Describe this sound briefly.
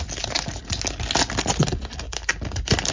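Foil wrapper of a Panini Mosaic basketball card pack being torn open and crinkled by hand.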